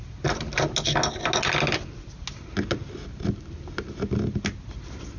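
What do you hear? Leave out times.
Soft plastic lure being peeled and pried out of a 3D printed plastic mold.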